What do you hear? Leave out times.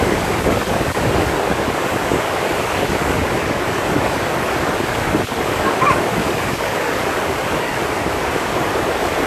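Small sea waves breaking in shallow water and washing up the shore: a steady, unbroken rush of surf.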